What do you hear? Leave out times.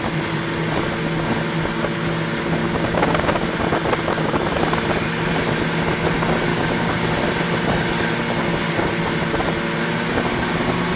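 Snowmobile engine running at a steady pitch under way, heard from the machine itself.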